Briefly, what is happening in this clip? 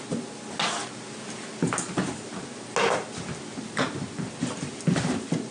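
A ten-week-old Briard puppy scuffling and pouncing on a rug while playing with a toy: a string of irregular short knocks and scrapes.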